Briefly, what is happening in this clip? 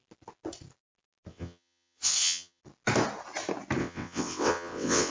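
Hands opening a cardboard hobby box of trading cards and handling the foil packs inside: irregular tearing, crinkling and rustling with short snaps.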